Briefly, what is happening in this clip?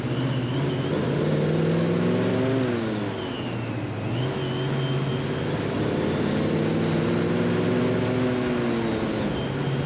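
1968 Dodge Charger engine pulling the car through slow driving.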